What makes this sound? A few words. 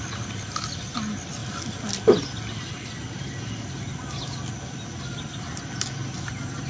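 birds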